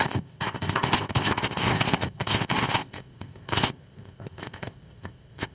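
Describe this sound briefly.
Brother portable manual typewriter being typed on.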